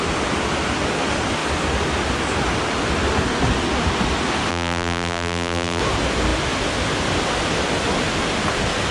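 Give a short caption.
Steady rushing of a whitewater creek in a canyon, an even hiss.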